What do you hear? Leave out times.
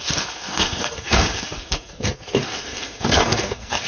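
Footsteps and scrambling over dry leaves and snow.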